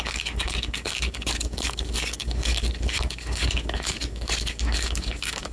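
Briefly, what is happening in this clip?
A cat licking paste treat from a plastic squeeze pouch held in a hand: quick, faint, wet licking clicks mixed with crinkling of the pouch.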